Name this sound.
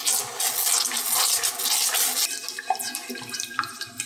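simmering sauce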